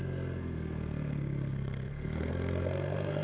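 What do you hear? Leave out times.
Hyundai Veloster Turbo's turbocharged four-cylinder exhaust through a catless 3-inch downpipe and a 3-inch straight pipe with no mufflers or resonators, loud and raspy, its pitch climbing and falling again and again as the car accelerates and lets off at low speed. A few short sharp cracks come as the throttle closes, from a tune with added pops and bangs.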